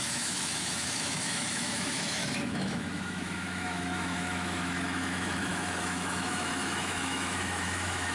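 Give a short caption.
Kubota B2910 compact tractor's three-cylinder diesel engine running steadily as the tractor drives.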